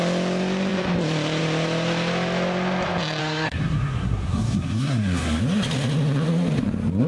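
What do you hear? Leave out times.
Rally car engines revving hard on a gravel stage, climbing in pitch and dropping sharply again and again as the drivers shift through the gears.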